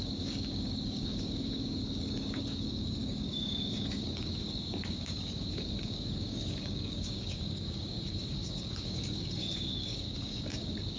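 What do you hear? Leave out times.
Steady chorus of insects, a continuous high trill.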